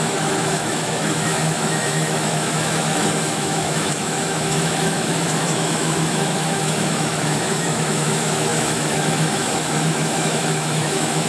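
Eight motorcycles riding at once inside a steel-mesh globe of death, their engines together making a loud, steady, dense drone.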